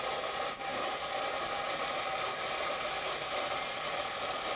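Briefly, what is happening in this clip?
Battery-powered tin Cragstan Mountain Cable Car toy running along its string cable.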